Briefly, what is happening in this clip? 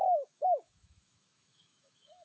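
Spotted dove cooing.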